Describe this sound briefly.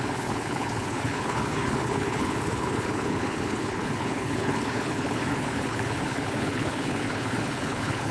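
Several small single-cylinder diesel engines running together at a steady speed, each driving a grass chopper as dry grass and straw are fed in and shredded. A dense, continuous machine noise with no breaks.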